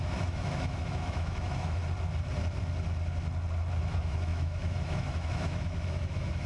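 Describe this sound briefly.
Kitfox light aircraft's engine and propeller droning steadily in flight, with rushing wind over the outside-mounted camera.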